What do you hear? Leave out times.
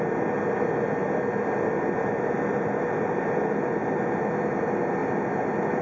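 Cabin noise inside an Agusta A109 twin-turbine helicopter in flight: a steady, loud engine and rotor drone with a constant whine running through it.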